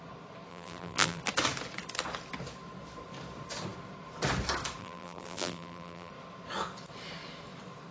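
A man gagging and spitting after tasting a disgusting snack: a few short, sharp retching noises about one to two seconds in, a heavier one about four and a half seconds in, and smaller ones later.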